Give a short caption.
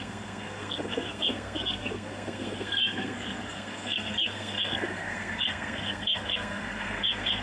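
A small songbird chirping over and over.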